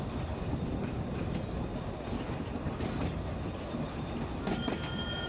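Narrow-gauge train heard from an open-sided carriage: a steady rumble of the wheels on the track with scattered clicks from the rail joints. About four and a half seconds in, a high, steady squeal of several tones sounds for just over a second.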